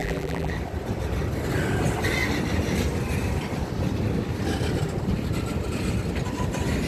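Norfolk Southern freight train's boxcars rolling past: a steady rumble of steel wheels on the rails.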